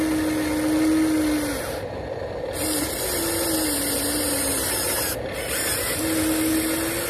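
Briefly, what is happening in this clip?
Electric motors of a Huina RC excavator whining as the boom, stick and bucket move.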